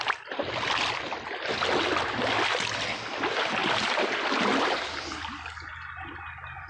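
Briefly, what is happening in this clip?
Shallow creek water splashing and sloshing in uneven surges as a person wades through it, over the running of the stream.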